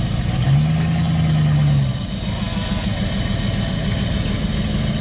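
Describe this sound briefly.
Off-road 4WD truck's engine running under load and being revved up and down several times, each rev rising and falling in pitch.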